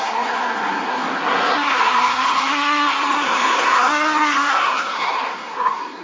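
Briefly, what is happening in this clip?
Drift car sliding through a corner.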